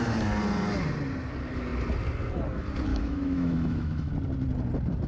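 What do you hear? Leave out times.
Snowmobile engine running at speed, its pitch sweeping up and back down several times as the throttle is opened and eased.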